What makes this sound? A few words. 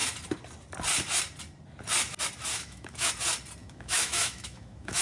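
trampoline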